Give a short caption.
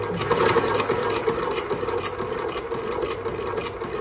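Consew 29 cylinder-arm shoe-repair sewing machine, belt-driven by an industrial motor, stitching through leather at a steady, unhurried pace.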